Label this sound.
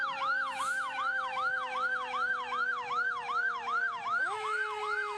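siren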